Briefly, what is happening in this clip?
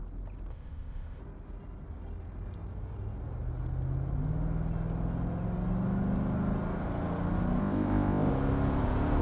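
Mercedes M119 5.0-litre V8, running on new distributor caps, heard from inside the SL500's cabin.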